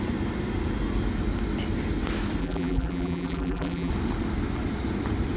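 Northern diesel multiple unit running as it approaches slowly along the platform: a steady low rumble with a faint constant hum. A sharp click about two seconds in.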